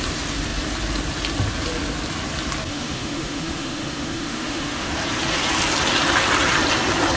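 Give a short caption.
Diced lamb, potatoes and carrots sizzling in a hot pot while being stirred with a silicone spatula, with a few sharp clicks of the spatula against the pot.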